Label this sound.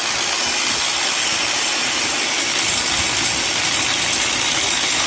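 machinery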